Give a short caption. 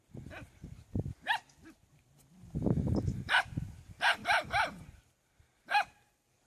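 Maremma sheepdog puppies barking: short, high-pitched yapping barks, about ten of them, some in quick runs of two or three.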